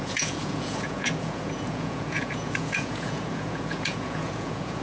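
A few small sharp clicks of metal parts, the loudest about half a second in, as the filter wheel of a Haag-Streit rotary diaphragm selector is fitted onto its shaft and through its knob by hand. A faint steady hum runs underneath.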